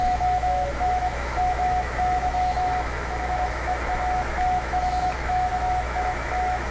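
Morse code (CW) from an amateur radio station heard through a shortwave receiver: one steady beep keyed on and off in dots and dashes, faint over receiver hiss and a low hum.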